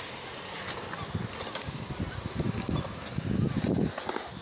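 Skateboard wheels rolling on smooth concrete, a low rumble that swells about three to four seconds in, with a few light clacks near the end.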